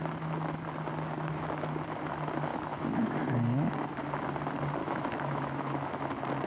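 Rain pattering steadily, with a low hum underneath and one short sliding tone, rising then falling, about three and a half seconds in.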